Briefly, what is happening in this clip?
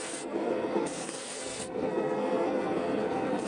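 Electric disc sander running with a steady hum while a small piece of pallet wood is pressed against the abrasive disc.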